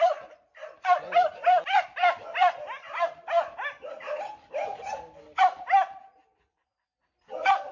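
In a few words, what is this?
dog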